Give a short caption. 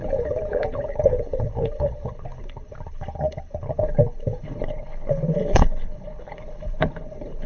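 Underwater sound through a diver's camera: muffled water movement and low rumble with a wavering hum, broken by a few sharp clicks or knocks.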